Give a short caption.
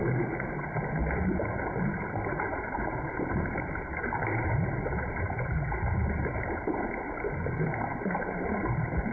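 Small submersible fountain pump in a tub of water, its jets splashing steadily back onto the water surface.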